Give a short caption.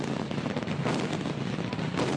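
Daytime fireworks going off in a dense, continuous barrage: many charges firing and bursting at once.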